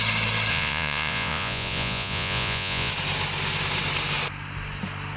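Tractor engine running steadily while a tractor-mounted vine pre-pruner with rotating disc stacks works the rows. A loud hiss rides over the engine's hum and cuts off abruptly about four seconds in, leaving the engine.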